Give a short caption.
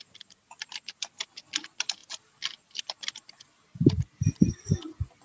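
Computer keyboard typing: quick, irregular key clicks.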